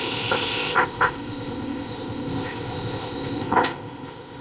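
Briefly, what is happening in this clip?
Hydraulic scissor lift table being let down under the engine.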